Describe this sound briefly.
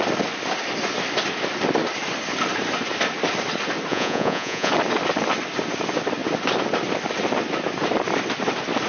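Steam-hauled heritage train running, heard from an open carriage window: a steady rush of motion with the clickety-clack of the coach wheels over rail joints.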